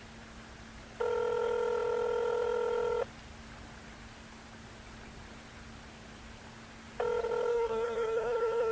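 Telephone ringback tone heard by the caller, ringing twice: two steady tones about two seconds long, four seconds apart, over a faint steady hum. The call rings unanswered.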